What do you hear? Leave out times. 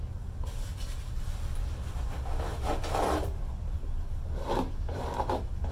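Bristle brush strokes raking down through a long beard.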